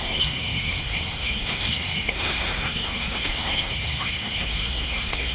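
Night insect chorus: a steady high-pitched trill with fainter chirping beneath it, and a few faint ticks and rustles.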